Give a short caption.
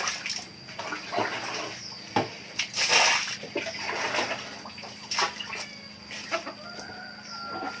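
Chickens clucking, with irregular rustling of leafy vine stems being stripped by hand.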